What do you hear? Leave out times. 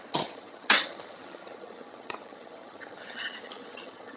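Cats' paws and claws on a cardboard box.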